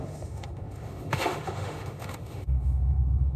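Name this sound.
wind noise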